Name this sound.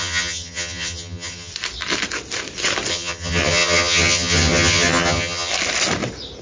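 plastic wrapping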